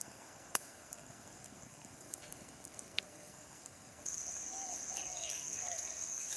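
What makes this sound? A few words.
insects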